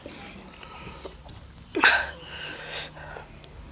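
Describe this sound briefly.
Mouth sounds of people eating by hand.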